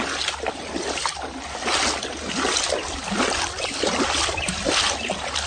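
Shallow creek water splashing and sloshing in quick, irregular bursts.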